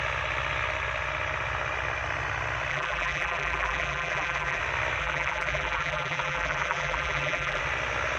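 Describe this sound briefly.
Tractor diesel engine running steadily under load while pulling a wide disc harrow rig, with a broad hiss over a low hum, slowly getting a little louder. It holds its revs without bogging down.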